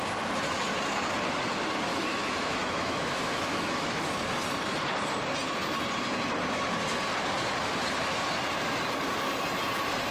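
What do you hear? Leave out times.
Freight train cars rolling steadily past at close range: a loud, even rumble of steel wheels on rail.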